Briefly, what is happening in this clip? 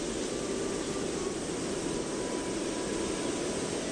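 Steady rushing noise, with faint short tones now and then.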